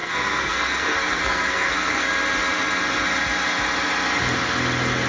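Drill press running steadily, its 2 mm drill bit boring a small hole through a wooden star knob. A lower hum joins about four and a half seconds in.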